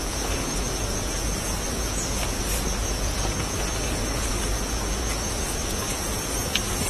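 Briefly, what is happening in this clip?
Insects chirring steadily in a continuous high trill.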